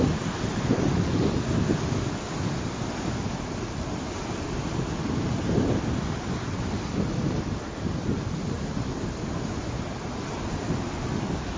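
Rough sea surf breaking and churning against a seawall, a steady wash of noise, with wind gusting on the microphone.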